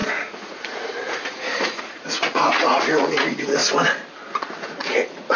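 Low, indistinct speech: a man muttering while he works.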